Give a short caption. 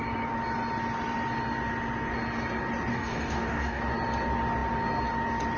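Steady machinery hum.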